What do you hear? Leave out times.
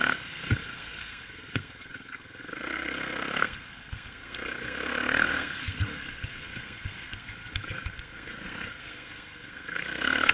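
Dirt bike engine revving up and dropping back again and again as the throttle is worked, in about seven swells.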